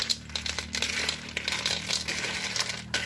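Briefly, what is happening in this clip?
Telescope snail shells clattering against a metal wok and each other as they are stirred in hot liquid, with sizzling. It is a dense, irregular run of clicks and chinks that stops briefly a few times.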